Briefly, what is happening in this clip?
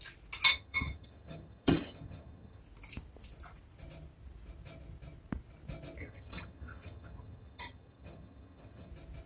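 A metal ladle clinking against a cooking pot and a bowl as soup is ladled out.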